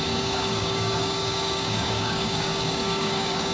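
Room tone: a steady hum with a faint hiss, and no distinct event.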